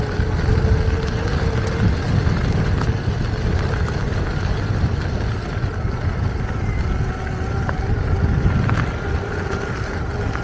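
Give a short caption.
Electric mountainboard rolling along a paved path: its pneumatic tyres rumble on the surface under a faint electric motor whine.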